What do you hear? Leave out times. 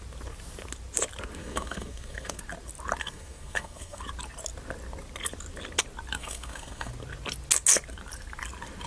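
Nik-L-Nip wax bottle candy being bitten and chewed close to the microphone: many short clicks and crackles of the soft, chewy wax between the teeth.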